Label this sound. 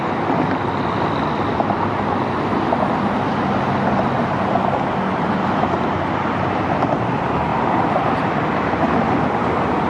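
traffic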